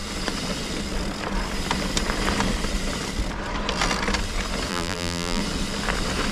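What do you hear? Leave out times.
Trek Rail 7 electric mountain bike being ridden on a dirt trail: steady rolling and rattling noise from tyres and bike, with scattered sharp knocks from bumps.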